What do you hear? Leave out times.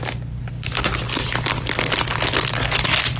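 Paper gift bag crinkling and rustling in irregular crackles as its sticker seal is picked at and peeled off, the paper tearing a little as it comes away.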